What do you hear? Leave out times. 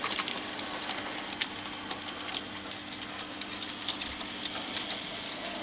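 009 model NG15 locomotive on a Kato 2-8-0 chassis running with its train, its small electric motor humming steadily while wheels click irregularly on the track.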